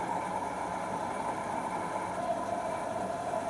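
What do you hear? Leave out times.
LG Direct Drive front-loading washing machine tumbling a load of laundry, its drum turning steadily.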